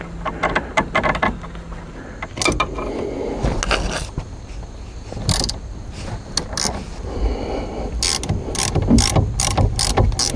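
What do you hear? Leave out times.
Hand ratchet wrench clicking as a bolt is run in: a few scattered clicks and knocks.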